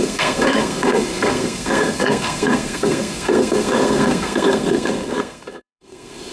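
Close handling noise of gluing a foam surround onto a woofer: irregular crinkling, clicking and scratching as a crumpled metal tube of clear adhesive is squeezed and the foam is pressed along the speaker frame. The sound fades out shortly before the end.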